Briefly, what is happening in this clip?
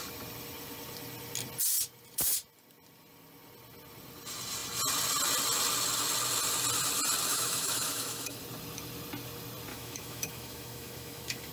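Wood lathe running steadily while a 1/2-inch brad point bit in a tailstock Jacobs chuck bores into a spinning willow blank.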